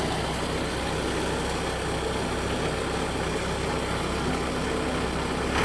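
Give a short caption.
Bobcat 863 skid steer's diesel engine starting and idling.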